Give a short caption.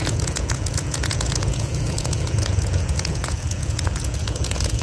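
Burning rice straw heap crackling, with many sharp pops and snaps throughout.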